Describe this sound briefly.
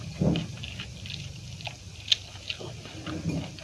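Close-miked eating: chewing and mouth clicks and smacks of rice and dal.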